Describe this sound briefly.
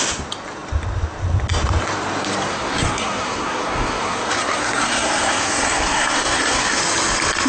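Coca-Cola poured from a plastic bottle into a cup near the microphone.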